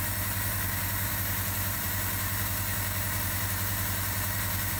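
Compressor nebulizer running: a steady mechanical hum with a fast, even pulse.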